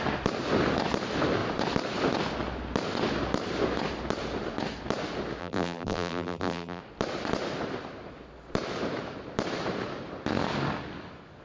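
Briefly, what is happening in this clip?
180-shot FUROR FC180MK-1 'Pyro Storm' firework cake (20/25/30 mm tubes) firing in rapid succession: a dense run of sharp launch and burst reports.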